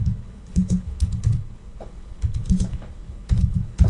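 Typing on a computer keyboard: a short run of irregularly spaced keystrokes.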